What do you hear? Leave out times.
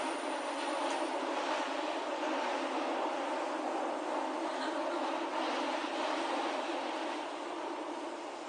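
Steady running noise inside a Shinbundang Line subway car: an even rumble and hum of the train in motion.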